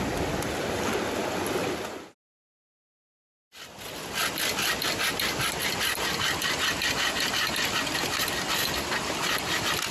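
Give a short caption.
Mountain stream running steadily.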